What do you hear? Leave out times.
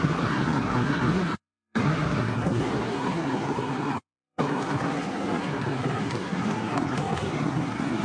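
Propeller aircraft engines running steadily on the airfield, heard as a continuous drone.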